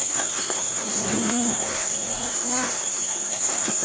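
Steady high-pitched chorus of forest insects, one unbroken shrill tone, with faint voices talking about a second in.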